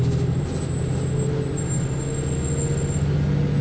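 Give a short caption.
Overland truck's diesel engine running under way, heard from inside the truck: a steady low drone whose note climbs slowly as it pulls.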